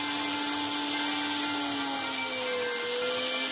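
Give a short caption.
Handheld rotary tool with a fine burr grinding a small piece of clear quartz: a steady high whine over a gritty hiss.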